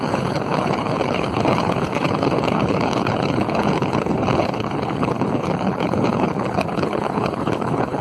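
Wind rushing over the microphone on a moving motorcycle, with a Suzuki AX100's 100 cc two-stroke single-cylinder engine running steadily at cruising speed underneath.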